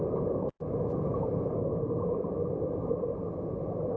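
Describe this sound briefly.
Muffled underwater pool noise picked up by a submerged camera.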